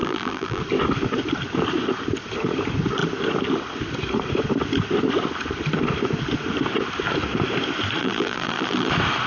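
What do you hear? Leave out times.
River water rushing and splashing around a kayak's hull as it runs a choppy riffle, with irregular small splashes and knocks from the paddling.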